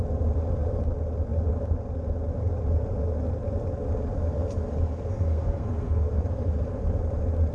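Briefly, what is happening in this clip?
Steady low rumble of wind buffeting a GoPro's microphone on a moving bicycle, with a steady hum of bicycle tyres rolling on pavement.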